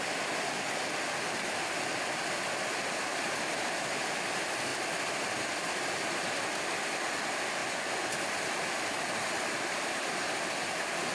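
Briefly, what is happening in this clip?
Steady rushing of flowing water, like a nearby stream.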